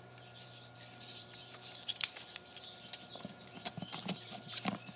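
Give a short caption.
Slime being squeezed, stretched and pressed by hand, giving irregular sticky clicks and pops.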